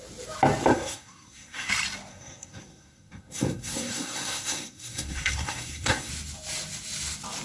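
Close-up kitchen handling: a glass bowl and plastic lid being moved and set down, giving a few sharp clinks and taps, with faint rustling and scraping of biscuits between. Two knocks come close together about half a second in and another loud one after the middle.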